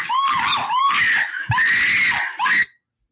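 A girl screaming in panic: a run of shrill screams that rise and fall in pitch, breaking off about two and a half seconds in. A flame has just flared up at her from candles beside her.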